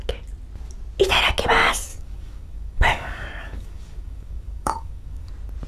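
A woman's breathy, whispered voice close to the microphone, coming in two short spells, with a short low thump about two and a half seconds in.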